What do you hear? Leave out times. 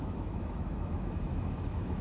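Front-loader garbage truck's diesel engine pulling away and driving.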